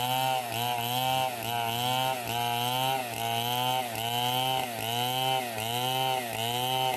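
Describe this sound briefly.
Stihl chainsaw ripping lengthwise along a squared log.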